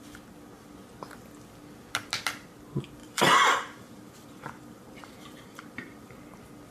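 A baby coughs once, short and loud, about halfway through. Just before, there are a few sharp clicks of a spoon against the metal bowl.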